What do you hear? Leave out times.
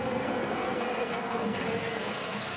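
Motor vehicle running steadily: continuous engine and road noise with a steady hum throughout.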